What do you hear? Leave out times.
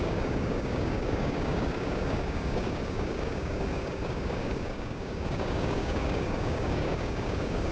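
Motorcycle riding at road speed, its engine running steadily under heavy wind rushing over the microphone.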